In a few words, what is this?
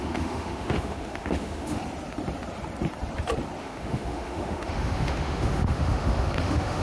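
wind and surf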